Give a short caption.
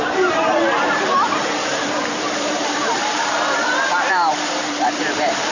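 Many riders screaming and shouting together as a Huss Top Spin ride swings and flips its gondola, over the steady rush of the ride's water jets.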